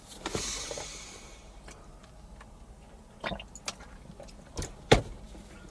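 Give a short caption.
A person drinking from a drink carton.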